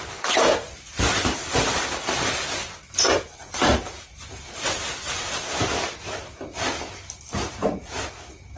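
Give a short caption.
Plastic wrapping crinkling and a cardboard box rustling as a part is unpacked by hand, with irregular knocks and thuds, the loudest a few sharp ones scattered through.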